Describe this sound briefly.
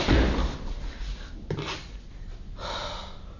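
A few dull thumps and clothing rustle from a person dressing and moving about.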